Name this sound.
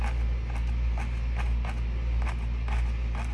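paintbrush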